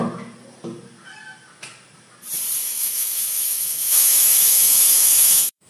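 Pressure cooker on a gas burner venting steam through its weight valve in a loud, steady hiss. The cooker has come up to pressure. The hiss grows louder partway through and stops abruptly, after a couple of light knocks at the start.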